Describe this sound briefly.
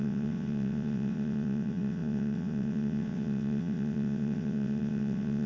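Yamaha R3's 321 cc parallel-twin engine running under way.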